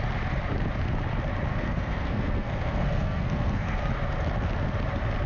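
Wind buffeting the microphone of an action camera on a road bike racing at about 60 km/h: a loud, steady rush with a fluttering low rumble.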